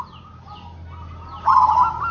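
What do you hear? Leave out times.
Zebra dove (local perkutut) cooing over and over.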